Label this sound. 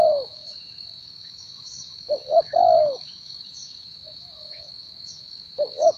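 dove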